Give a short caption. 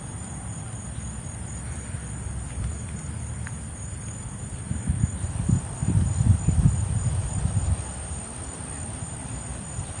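Insects trilling steadily in a high, evenly pulsed trill.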